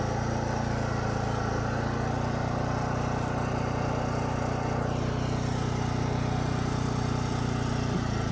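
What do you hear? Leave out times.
Small petrol generator engine running steadily at constant speed, powering the pipe-welding equipment.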